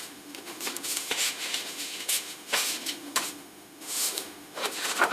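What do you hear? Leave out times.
A sheet of red origami paper rustling and crinkling as it is handled and flexed by hand, with irregular sharp crackles and short rubbing bursts.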